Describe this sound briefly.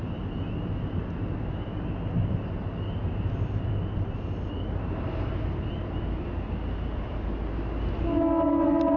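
Approaching diesel freight locomotives rumbling, with a crossing bell dinging steadily.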